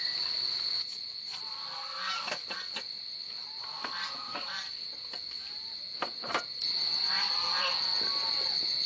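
Clinks and knocks of ceramic plates being set down on a wooden table, two louder ones near the end, over a steady high insect trill, with scattered short animal calls in the background.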